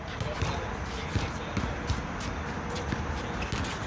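Basketballs bouncing on an outdoor hard court: about eight sharp, unevenly spaced thumps.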